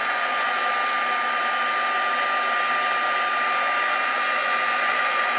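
Stampin' Up! heat tool (embossing heat gun) running steadily, a blowing hiss with a steady high whine, as it melts black embossing powder on a card.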